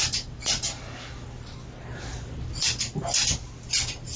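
Grooming scissors snipping dog fur around the face: two quick cuts, a pause of about two seconds, then four more cuts in steady succession, each a crisp metallic snap.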